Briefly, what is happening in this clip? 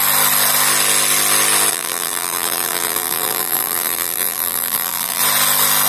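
Hot-air rework gun blowing steadily: an even hiss of air over a low motor hum, reflowing solder to fix a replacement MOSFET onto the motherboard's VRM.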